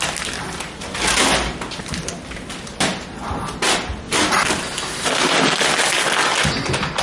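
Plastic grocery packaging rustling and crinkling as bagged bread and produce are handled, with a few short knocks of items set down on the counter.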